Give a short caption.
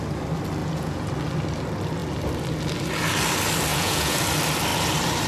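Eggplant and potato slices sizzling in oil in a pan.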